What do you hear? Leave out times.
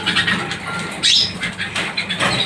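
Many caged canaries chirping in short, scattered calls.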